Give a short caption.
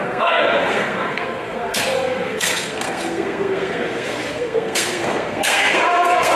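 Steel longsword blades clashing during sparring.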